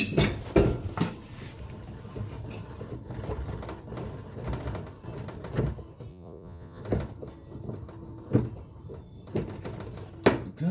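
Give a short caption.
Irregular clicks, knocks and clatter of hands and a hand tool working at the fuel tank's hoses, plastic fittings and wiring under a car.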